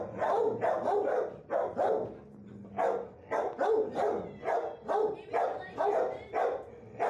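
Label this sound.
dog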